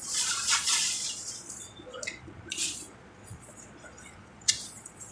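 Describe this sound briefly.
Close-up eating sounds of spicy sauced seafood being pulled apart and eaten with plastic-gloved hands: wet squelching, smacking and small clicks of shell.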